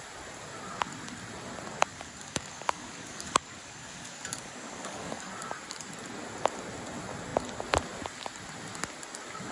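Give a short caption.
Light rain: a steady hiss with scattered drops ticking sharply and irregularly on hard surfaces.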